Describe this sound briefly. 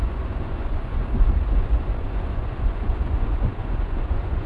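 Diesel-hauled passenger train running along the track: a steady low rumble of wheels on rails with a constant rushing noise.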